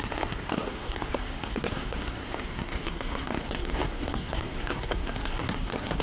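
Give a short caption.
Heavy rain falling on a clear plastic umbrella close overhead: a dense, uneven patter of sharp drops, some louder than others, over a steady hiss of rain in the surrounding trees.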